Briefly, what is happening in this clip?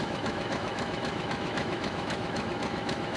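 Class 50 diesel-electric locomotive's English Electric 16CSVT engine idling steadily at a standstill, with a steady high whine running over the engine's rumble.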